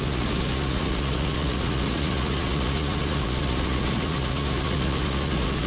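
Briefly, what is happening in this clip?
Helicopter engine and rotors running with a steady drone and a strong low hum.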